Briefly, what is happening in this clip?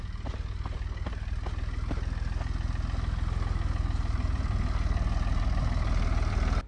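Running footsteps on a dirt trail, with an ATV's engine running and growing louder as it comes closer over a heavy low rumble.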